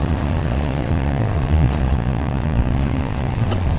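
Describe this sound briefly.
Road traffic running past: a steady vehicle hum and road noise.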